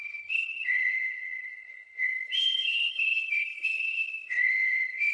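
A string of whistled notes: clear, steady tones that step up and down in pitch, each held from a fraction of a second to about a second, with a short pause about two seconds in.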